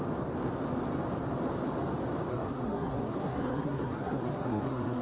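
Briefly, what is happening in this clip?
Steady in-flight cabin noise of an Embraer EMB-145 regional jet: the hum of its two rear-mounted turbofan engines mixed with airflow over the fuselage, heard from a window seat.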